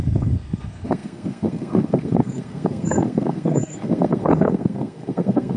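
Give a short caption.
Toyota Land Cruiser 80-series SUV crawling over a loose dirt mound: a steady low engine hum.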